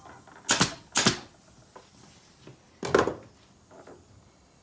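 Three sharp hammer blows driving an upholstery tack into the wooden seat frame, two close together about a second in and one more about three seconds in, fixing the twine of a hand-tied coil spring seat.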